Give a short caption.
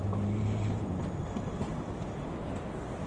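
Tram running on its rails: a steady rumble of wheels on track.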